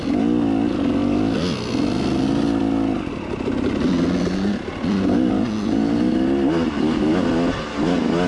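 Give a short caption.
Dirt bike engine revving up and down, its pitch rising and falling again and again as the rider works the throttle over rocky ground.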